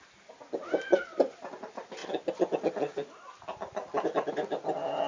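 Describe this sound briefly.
Backyard hens clucking.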